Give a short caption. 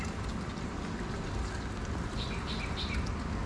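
Steady outdoor background noise with scattered short bird chirps.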